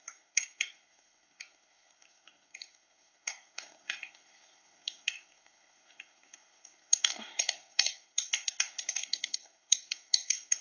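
Metal teaspoon stirring thick cream in a small jar, clinking and scraping against the jar's sides. Scattered taps at first, then quick, continuous stirring from about six and a half seconds in.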